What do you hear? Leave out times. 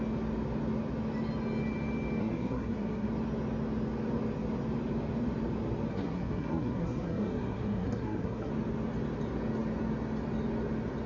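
Steady machinery hum and rumble of a pizza shop's kitchen equipment.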